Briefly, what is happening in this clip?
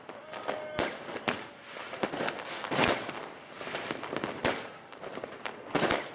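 Fireworks bursting overhead one after another.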